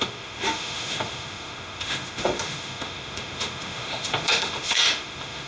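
Scattered light clicks and taps of small screws, brackets and tools being handled on a workbench, with two sharper clicks about four and a half seconds in.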